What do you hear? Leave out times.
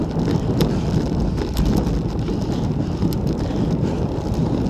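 Steady wind rush and tyre-on-road noise from a road bike travelling at about 30 km/h, picked up by a handlebar-mounted action camera's microphone.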